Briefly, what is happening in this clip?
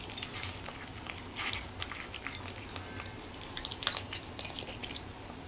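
A cat crunching dry kibble and freeze-dried chicken, close up.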